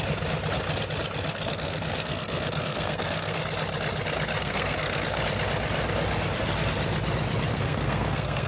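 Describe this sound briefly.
Douglas EA-1E Skyraider's 18-cylinder Wright R-3350 radial engine running with a fast, pulsing beat at idle.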